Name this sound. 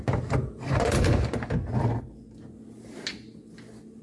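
handling noise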